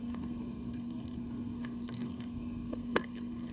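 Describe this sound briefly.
Close-mic chewing and crunching of a piece of white slate stone.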